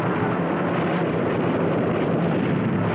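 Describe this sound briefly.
Steady, loud drone of aircraft engines, a dense rumbling noise that keeps up without breaks.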